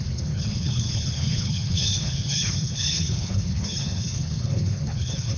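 A series of short, high-pitched animal chirps, repeated several times and clearest about one and a half to three seconds in, over a steady low rumble.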